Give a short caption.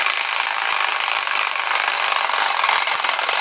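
3D-printed plastic clockwork motor.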